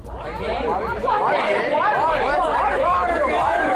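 A group of people all talking and exclaiming at once, an excited babble of overlapping voices that builds up over the first second and stays loud.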